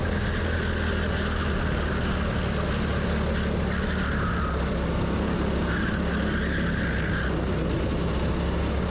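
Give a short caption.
Go-kart engine running at speed on a track, heard onboard with wind rushing over the microphone; a steady low drone whose pitch shifts only slightly through the laps. A higher hissing sound comes and goes a few times.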